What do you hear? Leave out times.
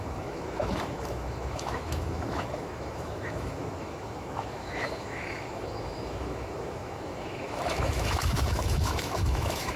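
Dog wading through shallow pond water: faint sloshing and dripping from its legs.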